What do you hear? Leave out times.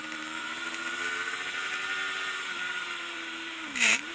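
Kawasaki ZXR400 inline-four racing engine at high revs, its pitch rising and falling continuously as the bike is ridden hard.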